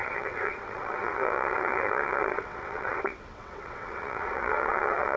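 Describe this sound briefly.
Shortwave SSB reception from the Icom IC-7200 transceiver's speaker: a weak, distant station's voice buried in hiss and splatter interference (QRM) from a neighbouring signal, heard as a thin, narrow-sounding rush. The signal drops out briefly a few times.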